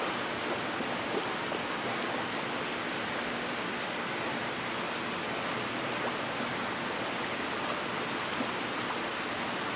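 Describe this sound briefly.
Steady rush of pond water with a few brief splashes, from a crowd of koi churning the surface as they feed.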